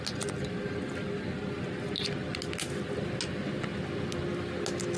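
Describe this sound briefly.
Irregular sharp clicks and soft taps from small plastic cups being squeezed and jelly-like slime cubes being set and pressed into a glass bowl, some in quick little clusters, over a faint steady hum.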